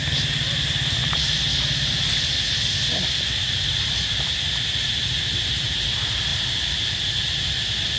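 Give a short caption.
Steady, high-pitched drone of an insect chorus, with a low rumble underneath.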